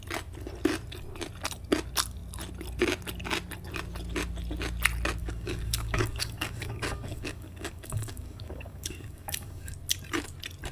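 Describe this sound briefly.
A person chewing and biting food close to a microphone, a sausage and instant noodles: wet mouth clicks and small crunches scattered all through, over a steady low hum.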